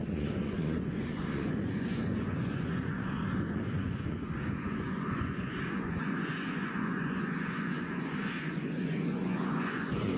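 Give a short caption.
Helicopter engine and rotor running steadily.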